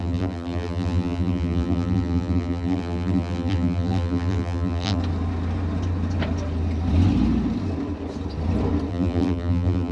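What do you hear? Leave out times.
1929 Ford Model A hot rod shop truck's engine running steadily at low speed while the truck is maneuvered into place, swelling briefly a few times with small throttle blips.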